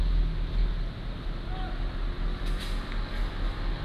桃米里, Puli Township - At the junction
At the junction, Traffic Sound, Birdsong
Nantou County, Puli Township, 桃米巷, 29 April